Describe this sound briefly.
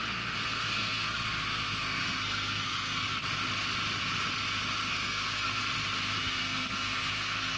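Motorcycle engine running at road speed.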